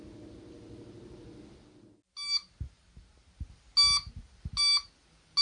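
Steady motor hum of a 220 V electric fan running from an inverter, which fades and stops about two seconds in. Then the inverter beeps four times in short bursts, with a few low thumps, a sign that it has shut off because the 12 V 18 Ah battery has run down.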